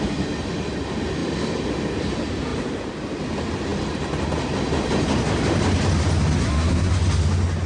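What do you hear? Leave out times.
A CN freight train's cars rolling past close by.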